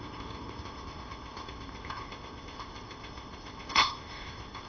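Minced raw beef being worked with butter in a pot for kitfo: a faint run of small, rapid ticks and clicks from the mixing, with one sharp clink about four seconds in and a louder knock at the very end.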